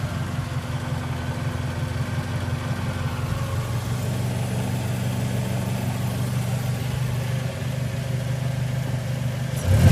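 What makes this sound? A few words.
car engine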